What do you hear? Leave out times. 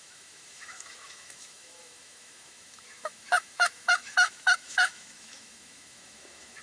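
Wild turkey calling.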